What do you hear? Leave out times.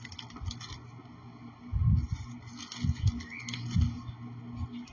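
Handling noise of a clear plastic sheet of resin doll eyes.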